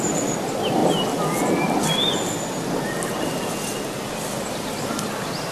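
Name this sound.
birds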